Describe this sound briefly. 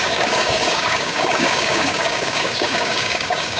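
Bare feet splashing and sloshing through shallow muddy water, steps growing fainter as the walkers move away, over trickling water.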